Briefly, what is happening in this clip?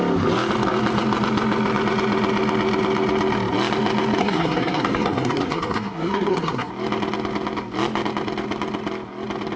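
First-generation Audi R8 engine revving while stationary.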